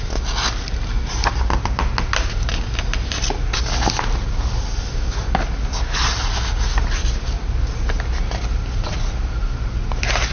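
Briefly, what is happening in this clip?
Book pages being handled and turned, with irregular paper rustles and swishes, over a steady low hum.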